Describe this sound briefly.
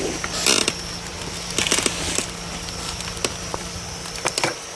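Handling noises.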